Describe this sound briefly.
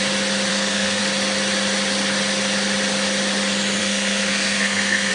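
Canister vacuum cleaner running steadily with its nozzle resting on the rug, an even motor drone with a steady hum, and a few light knocks over it.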